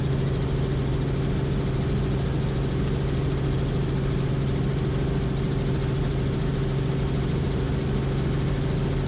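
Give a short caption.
Helicopter engine and rotor noise: a loud, steady drone with a strong low hum that does not change.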